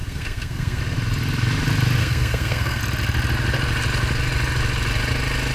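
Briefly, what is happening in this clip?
ATV engine running steadily while riding along a dirt trail.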